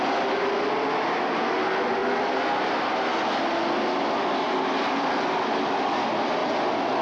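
A pack of stock cars racing on an oval, their V8 engines running together at speed in a steady drone, with several engine pitches wavering up and down.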